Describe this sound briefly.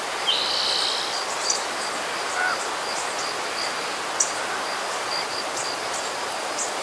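Spring hillside ambience.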